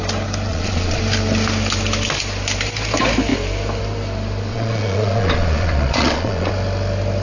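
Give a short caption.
Komatsu PC75 mini excavator's diesel engine running steadily under load, with a whine that rises and falls as the hydraulics work the arm and bucket. Repeated sharp cracks and snaps as brush, branches and roots are broken and crushed by the bucket.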